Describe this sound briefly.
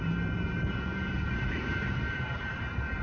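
Railroad crossing warning bells ringing steadily over a low engine rumble.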